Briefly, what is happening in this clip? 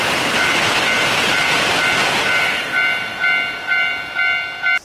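Japanese railroad crossing bell ringing its repeated two-tone clang over the rush of a shinkansen passing at speed.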